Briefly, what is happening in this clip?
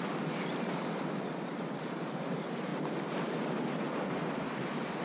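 Ocean surf washing up on a sandy beach, a steady rush of breaking waves, with wind rumbling on the microphone.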